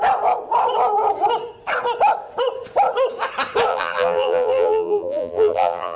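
A dog barking rapidly and without letup, a string of short, high yaps.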